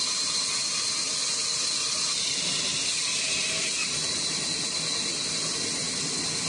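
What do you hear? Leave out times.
Vertical band saw running, its blade cutting through a log: a steady high-pitched hiss.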